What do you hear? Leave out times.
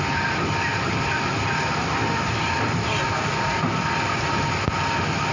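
Steady, loud machine-like noise with a few faint steady tones.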